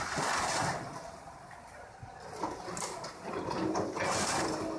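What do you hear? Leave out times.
Excavator demolishing a cinder-block house.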